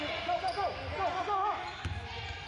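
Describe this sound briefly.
A basketball bouncing on a hardwood gym floor during play, with repeated thumps, amid shouting voices of players and spectators in a large echoing gym.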